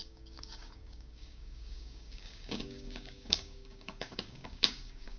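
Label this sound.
plastic bag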